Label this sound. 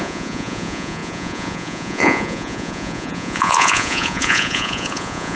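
mug clinks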